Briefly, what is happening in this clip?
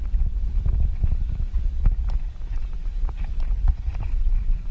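Bicycle ridden along a paved path, heard from a handlebar-mounted camera: a steady low rumble of wind and road vibration, with irregular rattling clicks and knocks from the bike over bumps.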